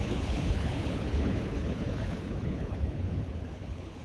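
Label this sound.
sea waves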